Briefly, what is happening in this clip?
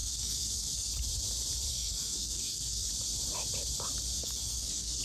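Steady, high-pitched chorus of summer insects droning without a break.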